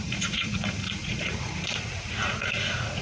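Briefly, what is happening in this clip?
Eating by hand: fingers mixing white rice with egg curry on a plate, and chewing, giving irregular wet, sticky clicks and smacks.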